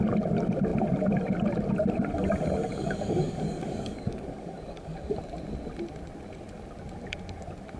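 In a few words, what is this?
underwater ambience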